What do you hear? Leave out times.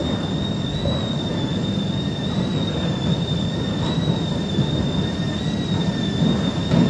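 Steam-hauled train of open wagons rolling slowly over curved dockside track, its wheels squealing in a high-pitched, slightly wavering whine. Beneath it is a low rumble that grows louder as the train comes closer.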